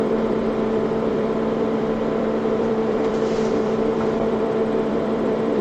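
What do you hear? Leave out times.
Steady hum with a few even tones from the powered-on IBM PS/2 Model 85 computer, its power supply running.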